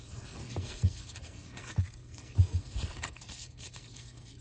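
Trading cards being handled, gathered and set down on the table: light rustling with a few soft knocks about one, two and three seconds in.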